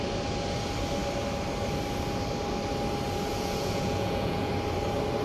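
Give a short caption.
Boeing 767-200 freighter's twin jet engines at takeoff power during its takeoff roll.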